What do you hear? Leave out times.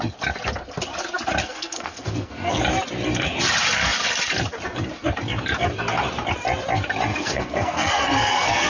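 A pig eating liquid slop from a basin, slurping and chomping in quick wet clicks.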